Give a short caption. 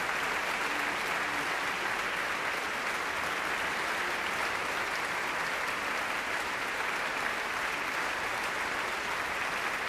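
Large concert audience applauding, a dense, even clapping that holds steady throughout.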